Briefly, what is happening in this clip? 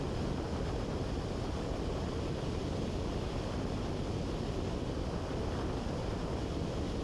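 Loud, steady wind rush buffeting an action camera's microphone in flight, a deep even roar that does not change.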